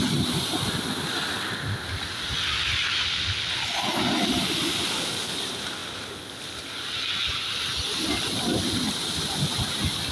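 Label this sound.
sea waves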